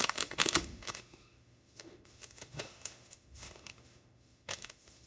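Foil booster-pack wrapper crinkling as a stack of trading cards is slid out of it, loudest in the first second, then faint rustles and clicks of the cards being handled and shuffled, with a few sharper clicks near the end.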